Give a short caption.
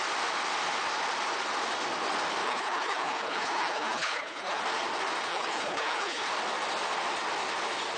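Big Thunder Mountain Railroad mine-train roller coaster running on its track, a steady loud rattle and clatter of the cars and wheels.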